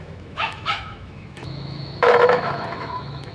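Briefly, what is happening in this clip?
Chickens calling several times.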